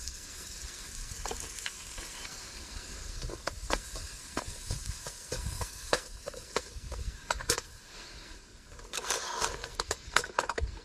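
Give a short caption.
Diced red onion sizzling in hot olive oil in a camping pan on a Trangia spirit stove, with a wooden spatula scraping and tapping through the pan.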